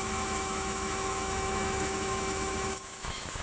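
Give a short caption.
Sawmill band saw running and ripping lengthwise through a log.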